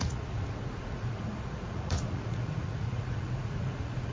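Three sharp clicks about two seconds apart from a computer mouse and keyboard being used to select and delete lines of code, over a low steady hum.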